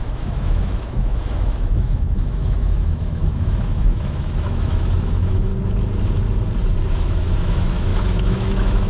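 Strong gusting microburst wind buffeting the car and the microphone: a loud, steady low rumble. A faint car engine hum comes through underneath from about halfway.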